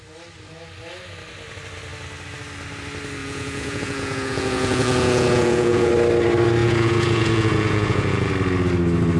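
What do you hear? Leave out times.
Polaris XCSP 500 snowmobile's two-stroke engine running through a Sno Stuff Rumble Pack exhaust can.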